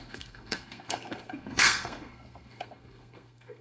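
A few sharp clicks and knocks, the loudest a single sharp smack a little under two seconds in.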